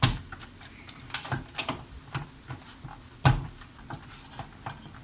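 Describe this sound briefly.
Scattered sharp clicks and light handling noise from the tape-head cable connectors of a Tascam Portastudio 424 Mk II being worked loose and unplugged from its circuit board.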